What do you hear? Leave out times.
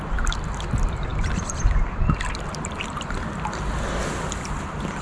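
River water lapping and splashing close by, with scattered small splashy clicks.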